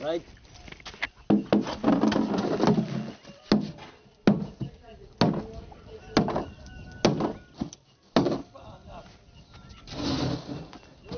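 Machete chopping: a series of sharp blows about a second apart through the middle of the stretch.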